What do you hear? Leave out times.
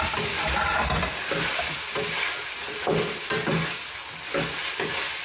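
Sliced potatoes and carrots sizzling in a frying pan, stirred with a wooden spatula: repeated scraping strokes over a steady sizzle.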